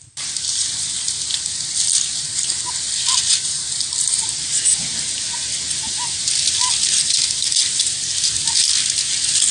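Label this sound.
leaves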